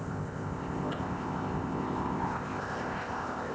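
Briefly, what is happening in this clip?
Buses and traffic passing on a road, with bus horns tooting over engine noise.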